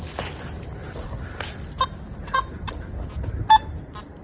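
Nokta Makro Simplex+ metal detector giving a handful of short, separate beeps as it is swung over the ground. Between them are light crunching and rustling steps.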